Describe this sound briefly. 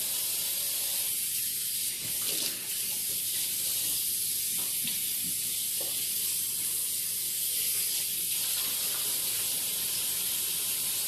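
Kitchen faucet running into a stainless steel sink as a raw whole turkey is rinsed under the stream, with a few light knocks as the bird is handled.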